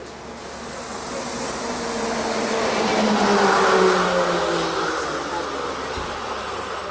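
A motor vehicle drives past close by: its engine grows louder, peaks about halfway through, then fades away, its pitch falling as it goes by.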